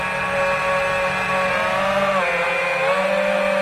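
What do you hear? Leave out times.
FPV quadcopter's electric motors and propellers whining steadily.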